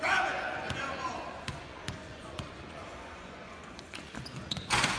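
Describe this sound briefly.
Basketball bouncing on a hardwood gym floor, with spectators' voices carrying through a large gym.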